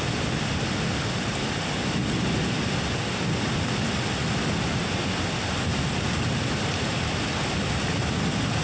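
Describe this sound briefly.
Rain falling steadily in a thunderstorm, with low, uneven rumbles of thunder underneath.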